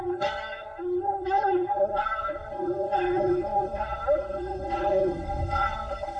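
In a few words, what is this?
church bell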